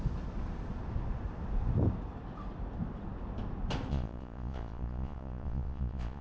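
Outdoor ambience: a steady low rumble, with a dull thump about two seconds in and a few short, sharp clicks from about four seconds on.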